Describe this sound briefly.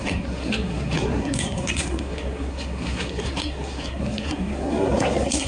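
Close-miked wet chewing and biting of grilled pork sausage (nem nướng), with many small mouth clicks and a few louder bites, over a steady low hum.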